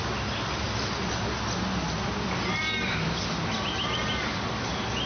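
Birds calling faintly: two arched calls about two and a half and three and a half seconds in, and a few short high chirps, over a steady low background hum.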